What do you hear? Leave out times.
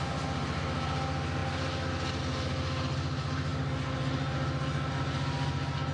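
EMD F59PH diesel locomotive running: a steady low engine drone with faint steady whines above it, unchanging in pitch and level.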